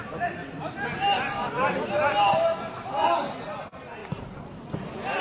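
Men's voices shouting and calling out across an outdoor football pitch during an attack on goal. The sound cuts out abruptly about three and a half seconds in, then the shouting resumes.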